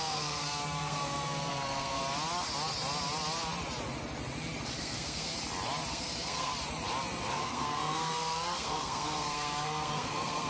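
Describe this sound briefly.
Stihl MS 381 single-cylinder two-stroke chainsaw running at full throttle while ripping trembesi wood lengthwise. Its engine note sags and recovers several times as the chain bites into the cut.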